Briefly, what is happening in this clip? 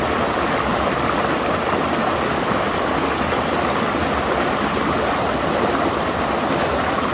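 Small mountain creek running over a rocky cascade: a steady rush of water.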